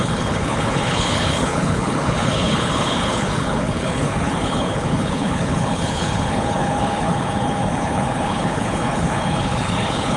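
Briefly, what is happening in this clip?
Jet airliner engines running, most likely the Boeing 737-800's: an even rush with a thin steady whine.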